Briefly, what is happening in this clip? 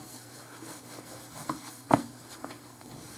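Handling noise from canvas plimsolls being moved about and put on: irregular rustles, scrapes and light knocks, some sharper clicks scattered through.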